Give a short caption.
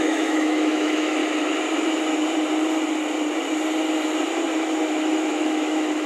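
A JCB tracked excavator's diesel engine runs steadily as its hydraulics work the boom and bucket digging soil.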